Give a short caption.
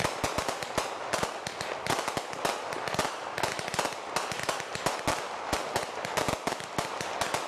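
Aerial fireworks going off in a dense, unbroken barrage: rapid overlapping pops, launches and crackling bursts with no pauses.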